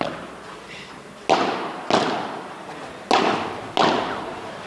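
Padel rally: the ball struck back and forth by padel rackets and bouncing on the court. It makes a soft hit, then five sharp hits less than a second or so apart, each with a short echoing tail.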